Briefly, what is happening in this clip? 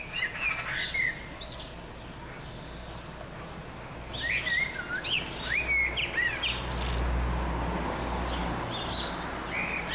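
Several garden songbirds singing in bursts of short chirps and whistled phrases, with now and then a rapid high trill.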